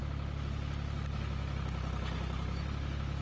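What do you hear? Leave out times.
Small farm tractor's engine running steadily while the tractor is driven over snow with logs on its front-loader forks.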